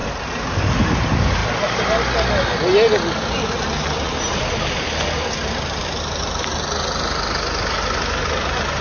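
Black Mercedes-Benz S-Class saloon rolling slowly past at walking pace, its engine a low steady hum, with a few voices close by and a thin high whistle about halfway through. Bagpipes start droning near the end.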